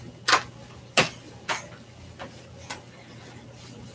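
Hands slapping against the torso as the arms swing across the body in a loosening exercise: a run of short sharp pats about every half second, the later ones fainter.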